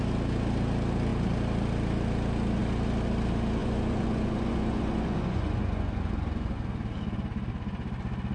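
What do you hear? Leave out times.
Woodland Mills HM130max portable band sawmill running steadily at high revs as the band saw cuts through a pine log.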